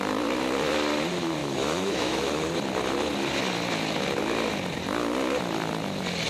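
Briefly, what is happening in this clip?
Dirt bike engine revving up and down over and over.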